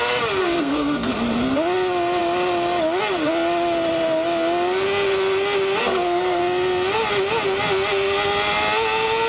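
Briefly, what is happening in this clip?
Kart cross buggy's engine heard from on board under racing load, revs high most of the time and dropping sharply several times before climbing back as it comes off the throttle and accelerates again.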